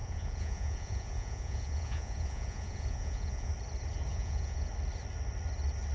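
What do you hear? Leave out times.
CN freight train rolling past at a distance: a steady low rumble of the cars on the rails.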